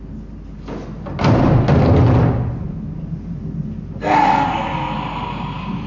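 A stage mannequin toppling onto the stage floor with a loud crash about one and a half seconds in. A second sudden hit follows about four seconds in, with a ringing tone that dies away slowly.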